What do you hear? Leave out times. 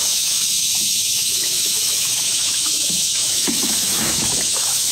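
Kayak paddle strokes splashing in the river.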